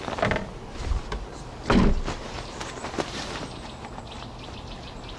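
SUV tailgate being slammed shut: one heavy thump a little over one and a half seconds in, with a lighter knock shortly before it.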